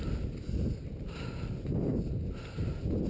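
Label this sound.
skis on snow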